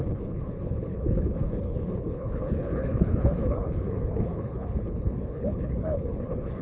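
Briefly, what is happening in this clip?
Steady rumble of wind and road noise from a moving car.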